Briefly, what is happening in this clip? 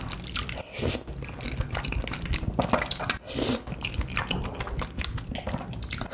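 Close-miked eating: slurping ramen noodles and chewy rice cakes coated in a creamy spicy rose sauce, with steady chewing and mouth smacks and several louder slurps.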